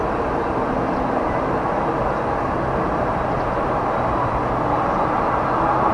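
A bus approaching on a mountain road: its engine and tyre noise is a steady rush that grows louder over the last couple of seconds as it nears.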